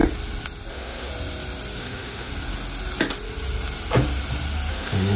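Diced onions and red bell pepper sizzling in hot oil in a pot, a steady frying hiss with a few sharp ticks.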